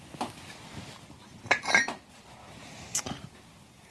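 A large glass jar being handled and opened, giving a few sharp glass clinks and knocks, the loudest a close pair about two seconds in.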